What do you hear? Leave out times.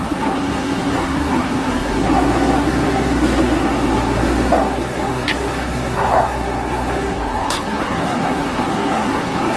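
Komatsu PC130F hydraulic excavator's diesel engine running steadily under working load as the boom and bucket move, with a pitched whine that comes and goes and wavers up and down, and a few short knocks.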